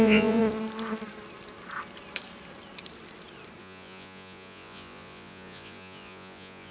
Sea shore bubbles, Jaaguranna
bubbles coming from under the water
18 July, ~22:00